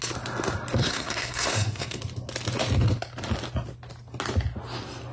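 Foil wrapper of a baseball card pack crinkling in the hands as the cards are slid out of the torn-open pack, followed by the stack of cards being shuffled, in several irregular rustles.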